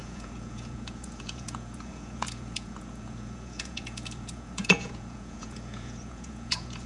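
Black plastic spoon stirring and scooping chunks of hog maw in a thick red sauce in a stainless steel Instant Pot inner pot: scattered light clicks and scrapes against the pot, with one louder knock about four and a half seconds in, over a steady low hum.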